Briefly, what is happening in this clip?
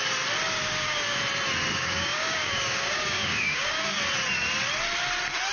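Remington Limb N Trim 8-amp corded electric chainsaw.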